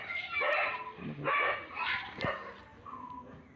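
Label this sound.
dog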